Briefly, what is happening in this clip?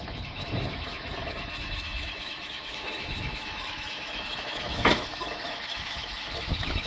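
Homemade firewood splitting machine running steadily, its electric motor driving a belt pulley and gearbox. A few sharp cracks stand out.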